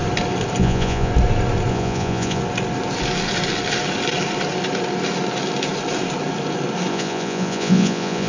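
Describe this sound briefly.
French toast frying in a cast-iron frying pan, a steady sizzle.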